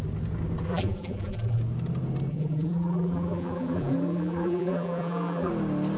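V8 engine of a V8-swapped Mazda RX-8 pulling hard at full throttle, heard from inside the cabin: the revs climb steadily for several seconds, dip sharply at an automatic upshift about five and a half seconds in, then climb again.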